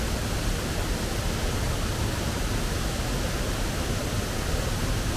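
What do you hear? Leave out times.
Waterfall rushing, running high and strong: a steady roar of falling water.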